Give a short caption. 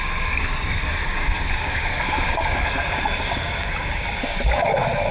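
Underwater ambience on a spearfishing freedive: a steady water hiss.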